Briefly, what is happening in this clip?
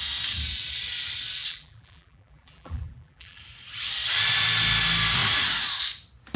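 Cordless drill boring holes through a colander's metal rim for rivets.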